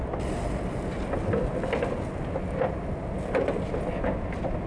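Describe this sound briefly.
Steel kebab skewers clinking and knocking against the metal edge of a charcoal mangal as they are turned over the coals. The clicks come irregularly.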